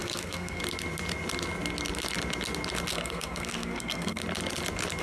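Clear plastic packaging bag crinkling as hands handle and squeeze the sealed squishy toy inside it, a dense, irregular run of small crackles.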